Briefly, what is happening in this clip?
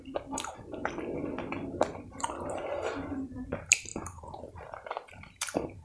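Close-miked eating of spicy chicken curry with rice by hand: wet chewing and squishing, with many short, sharp mouth clicks and smacks as meat is bitten and chewed.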